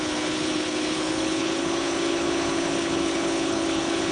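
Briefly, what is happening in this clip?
DJI Phantom 2 quadcopter's four electric motors and propellers humming steadily, recorded by the camera on the drone itself, with the pitch dipping and shifting slightly a few times as the throttle changes.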